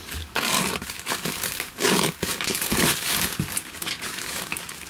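Shiny plastic parcel wrapping crinkling and rustling irregularly as it is torn open by hand.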